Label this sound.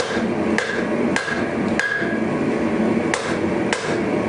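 hammer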